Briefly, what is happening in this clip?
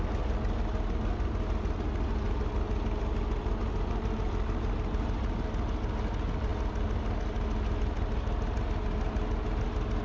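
1943 Fordson Model N tractor's four-cylinder P4 diesel engine running steadily under a constant load.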